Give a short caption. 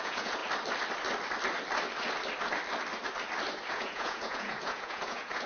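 Audience applauding.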